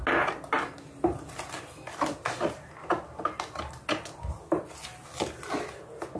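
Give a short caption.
Wooden spoon stirring thick pie batter in a plastic bowl: irregular knocks and scrapes of the spoon against the bowl.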